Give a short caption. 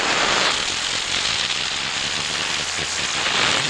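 Small ground-spinner fireworks hissing loudly as they spray sparks.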